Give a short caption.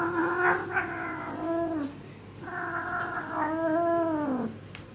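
Female calico cat in heat yowling.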